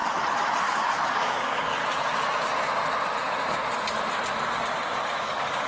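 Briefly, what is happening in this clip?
A passing car's tyre and road noise, a steady rush that fades slowly as the car goes away.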